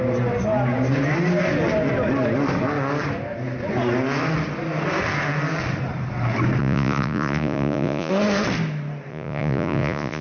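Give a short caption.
A rally car's engine revs up and down again and again as it drives a tight stage, its pitch rising and falling through the gears.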